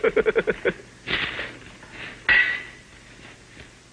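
A man laughing heartily, about nine quick "ha" pulses in the first second, then a breathy gasp. About two and a half seconds in comes a single sharp metallic clank with a brief ring.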